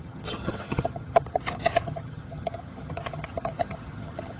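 A screwdriver working a small screw at the e-bike's battery mount: one sharp metal click about half a second in, then a run of lighter clicks and taps, each with a short metallic ring, spread over the next few seconds.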